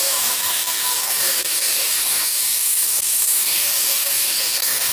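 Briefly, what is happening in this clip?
Angle grinder with a sanding disc running continuously and sanding a wooden board: a steady hiss of abrasive on wood under a motor whine that wavers in pitch.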